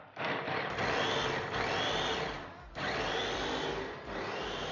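Electric mini food chopper running on onions in about three long pulses of a second or so, the motor pitch rising and falling within each pulse.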